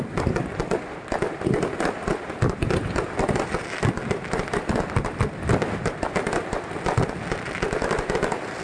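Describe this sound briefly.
Aerial fireworks in a dense, continuous barrage: rapid bangs and crackling bursts overlapping with no break.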